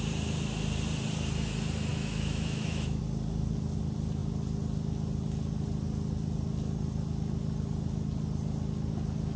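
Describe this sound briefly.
Pressure washer engine running steadily under the hiss of a high-pressure water stream from an X-Jet rinse nozzle.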